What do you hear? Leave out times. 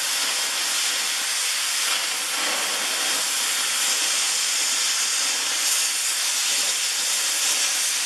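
Robot-guided cutting torch cutting a bevel along the edge of a 50 mm steel plate: a loud, steady hiss with a faint high whistle.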